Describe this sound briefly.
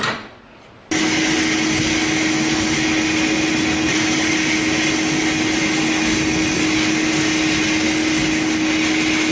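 Workshop tools at work on an old door lock.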